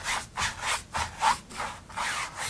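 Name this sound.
paintbrush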